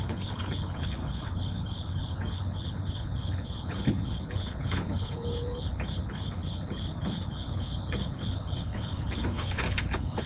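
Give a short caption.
Crickets chirping in a steady, even pulse throughout, over a low steady hum.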